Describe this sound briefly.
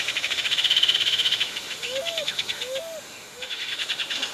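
Begging calls of a fledgling bird: rapid buzzy trills in three bouts.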